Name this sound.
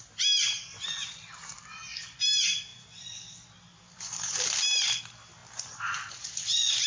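monkey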